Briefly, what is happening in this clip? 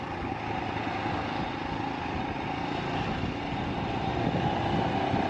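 Royal Enfield Himalayan's single-cylinder engine running steadily while the bike is ridden along a road, with wind noise.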